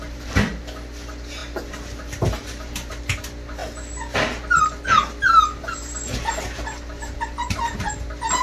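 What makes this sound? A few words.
puppy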